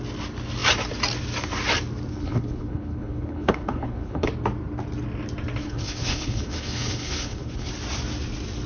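Packaging handled by hand: a cardboard box opened and set down, with a few sharp clicks and scrapes, then a plastic bag crinkling as a bottle is pulled out of it.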